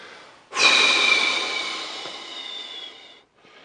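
A person's long, breathy exhale blown out through the mouth: it starts suddenly about a second in and fades away over about three seconds.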